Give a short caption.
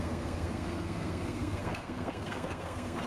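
Caterpillar tracked excavator's diesel engine running steadily while its bucket crunches through concrete blocks and rubble, with repeated cracks and clatters of breaking debris.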